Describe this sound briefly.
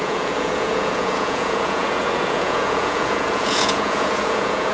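Steady road and tyre noise inside a moving car's cabin.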